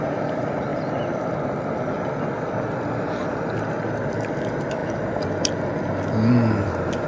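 Steady rushing roar of a lit gas camp stove burner heating a pot of simmering soup. A short hummed voice sound comes near the end.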